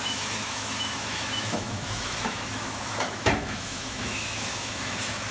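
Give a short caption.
Haas VF-4SS CNC vertical mill running through its cycle: a steady hiss and machine hum as the spindle head moves and changes tools.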